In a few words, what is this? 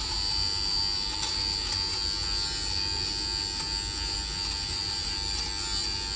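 lint remover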